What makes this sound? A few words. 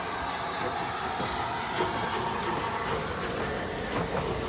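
steam locomotive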